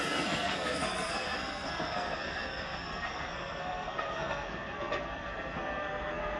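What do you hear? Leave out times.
Keikyū 2100-series electric train pulling away, with wheels running on the rails and a rising motor whine. It fades steadily as the train recedes.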